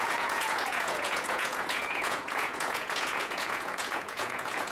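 A small audience clapping in a dense, steady round of applause.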